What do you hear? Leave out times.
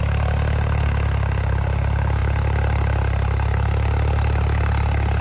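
Ford 3600 tractor's three-cylinder engine running.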